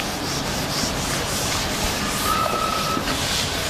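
Felt duster wiping marker off a whiteboard in quick repeated strokes, a hissy rubbing, with a thin steady tone for about a second midway.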